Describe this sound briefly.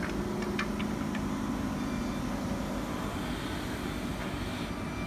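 STA-1000DS surface brush polishing machine running: its rotating brush heads and feed conveyor make a loud, steady mechanical hum that swells now and then as wooden boards pass through.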